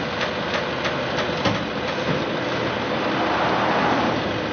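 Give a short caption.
Heavy diesel truck engine idling steadily.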